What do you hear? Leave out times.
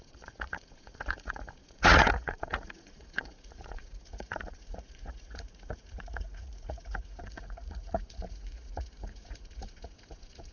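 Underwater ambience during a spearfishing dive: water moving and crackling, with irregular clicks.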